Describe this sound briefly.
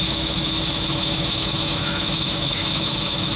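Brushed motor of a Milwaukee M18 wet/dry vacuum running steadily with a high whine and a rough rattling, sounding terrible. This is the noise of a worn front bearing, or possibly a bushing.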